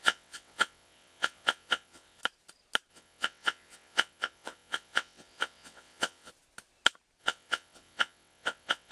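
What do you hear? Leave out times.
Cleaver blade striking thin bamboo sticks against a round wooden chopping block.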